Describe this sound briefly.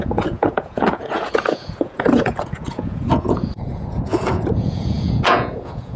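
Unboxing a stove cook-pot set on a wooden table: rustling of the cardboard box, light knocks and clicks as the pot is set down and the burner is pulled out of it, with rubbing and scraping of the parts.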